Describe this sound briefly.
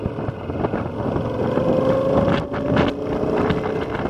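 Honda CX500's liquid-cooled V-twin engine running as the motorcycle rides along, with wind rushing over the microphone.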